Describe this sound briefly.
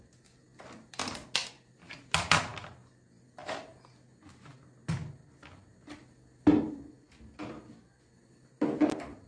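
Clean dishes and kitchenware being handled and put away: glasses, cups and plates clinking and knocking as they are picked up and set down, in a long series of separate sharp knocks.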